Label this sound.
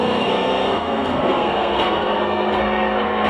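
engine revving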